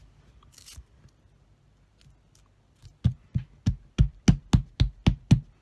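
Rubber stamp on a clear acrylic block being tapped against something: about nine quick sharp taps, roughly three a second, starting about three seconds in. A brief paper rustle comes just under a second in.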